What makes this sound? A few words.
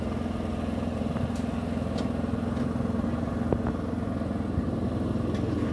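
miniature train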